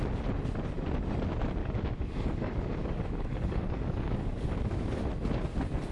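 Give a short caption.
Goa Express passenger train running on the track: a steady rumble of wheels and coach, with heavy wind buffeting the microphone.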